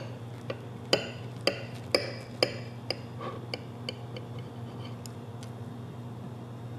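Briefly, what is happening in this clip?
Kitchen utensils clicking and clinking.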